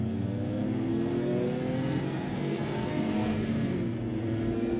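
Kei truck's small engine accelerating, heard inside the cab: the pitch climbs, drops for a gear change about three and a half seconds in, then climbs again.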